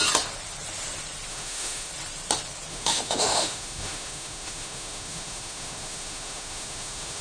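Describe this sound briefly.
A spatula scrapes and stirs long beans around a metal wok in a series of short, sharp strokes, over the steady sizzle of the beans cooking in a little oil and water.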